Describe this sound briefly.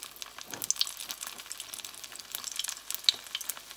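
Chicken shami kabab shallow-frying over low heat in a little oil in a frying pan.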